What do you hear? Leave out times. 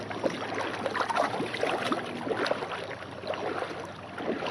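Water splashing and sloshing as feet wade through shallow lake water: a German Shepherd puppy paddling along the shore.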